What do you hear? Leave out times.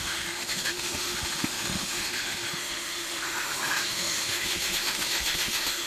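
Vacuum cleaner running steadily on a car's floor carpet: a constant motor hum with air rushing through the hose and nozzle, rising and falling slightly as the nozzle moves over the carpet.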